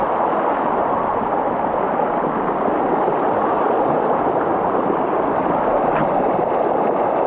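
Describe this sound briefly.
Stream water rushing and gurgling over rocks, a steady, even rush.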